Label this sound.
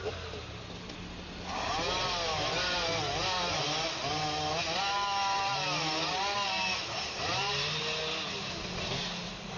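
chainsaw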